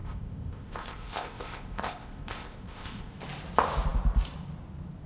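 Footsteps of shoes on a hard floor, an uneven run of sharp steps about three a second. About three and a half seconds in comes one louder, sharper bang with a brief low rumble after it.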